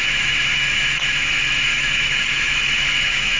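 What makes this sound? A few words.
background noise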